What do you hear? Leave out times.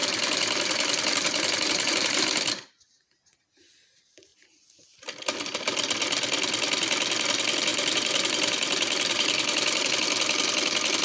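Black straight-stitch sewing machine running in four steady stitching runs with short pauses between them as it sews a seam a presser-foot's width in from the edge of a shirt collar band. A few light clicks come before the first run.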